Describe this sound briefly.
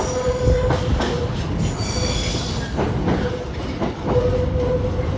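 Container wagons of an intermodal freight train rolling by with a constant rumble and wheel noise.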